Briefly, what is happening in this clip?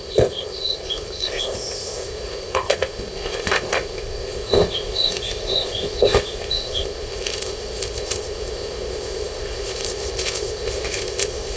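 Insects trilling steadily on one high note.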